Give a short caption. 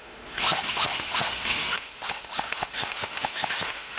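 Airsoft guns firing: an irregular scatter of sharp snapping shots.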